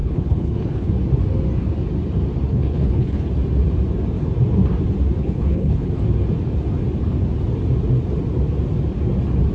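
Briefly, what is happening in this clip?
Alstom Movia R151 metro train heard from inside the car: a steady low rumble of the train running on the track.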